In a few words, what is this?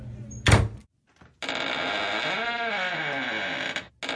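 alarm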